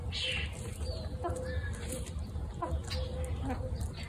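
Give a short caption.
Chickens clucking.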